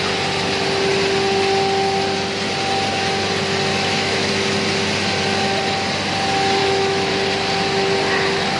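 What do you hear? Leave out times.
ACM pulveriser mill and its blower fan running steadily while grinding maize into powder: a loud, constant whirring with a steady hum.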